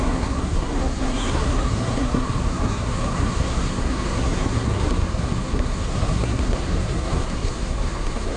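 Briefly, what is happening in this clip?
Motorcycle engine pulling hard at highway speed under heavy wind rush on the microphone.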